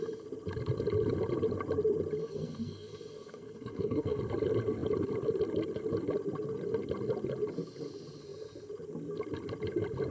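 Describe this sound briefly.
Underwater scuba breathing through a regulator.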